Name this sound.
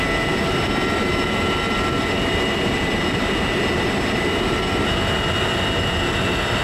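helicopter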